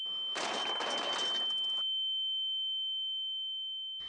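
A steady single-pitched high ringing tone used as a dramatic shock effect in the soundtrack, swelling and then fading out. Under it, a burst of noise runs from just after the start to about two seconds in.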